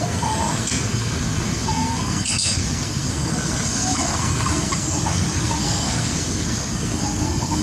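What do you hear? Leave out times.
Scattered short, high chirps and squeaks from small animals over a steady outdoor background noise.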